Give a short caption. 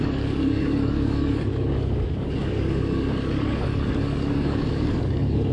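1985 Honda ATC 200M three-wheeler's single-cylinder four-stroke engine running under way, its pitch rising and falling several times as the rider works the throttle and gears.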